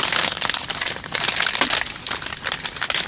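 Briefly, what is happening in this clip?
Plastic packaging crinkling and rustling in irregular handfuls, with small clicks and knocks, as fishing tackle is unpacked and sorted by hand.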